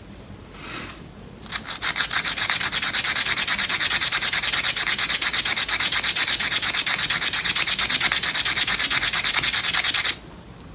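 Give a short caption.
A hand file rasping against a small stone as it is carved by hand: fast, steady scraping strokes.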